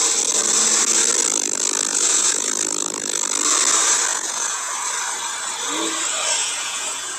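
Porsche 992 Carrera 4S's twin-turbo flat-six and loud hiss of tyres throwing spray on a flooded track, heard from inside the car. The sound fades through the second half as the car brakes and shifts down from fourth to second.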